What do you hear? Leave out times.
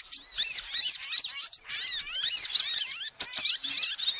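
Bird-lure recording of sunbirds calling: a dense, unbroken stream of rapid high-pitched chirps and trills.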